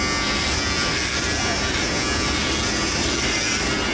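Electric hair clippers buzzing steadily as they are run through a man's hair.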